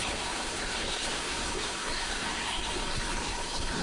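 Honey bees buzzing in a dense, wavering hum from a frame crowded with bees held over an open hive box, with one brief tap about half a second in.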